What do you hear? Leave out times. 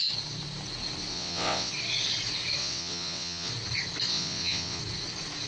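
Grated pineapple simmering in a nonstick pan, sputtering steadily as its water cooks off on the way to jam, with a few sharp clicks and knocks from the wooden spatula and the glass lid.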